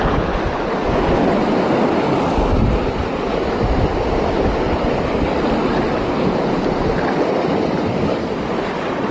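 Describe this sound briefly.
Sea surf washing and breaking over shore rocks in a steady rush, with wind buffeting the microphone in gusts.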